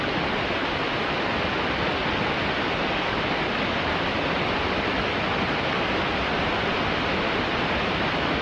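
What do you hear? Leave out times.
Small glacial meltwater stream and waterfall running over rocks: a steady, even rush of water.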